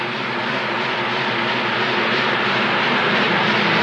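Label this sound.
engine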